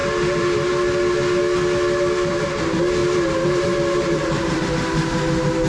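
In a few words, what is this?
steam train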